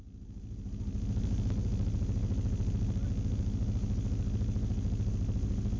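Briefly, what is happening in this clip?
Dirt-track stock car engine running at a steady idle, heard from inside the car.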